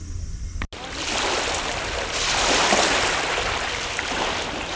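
Small waves washing onto a pebble shore: a rushing wash that begins suddenly about a second in, swells near the middle and eases off. Before it there is a low steady hum.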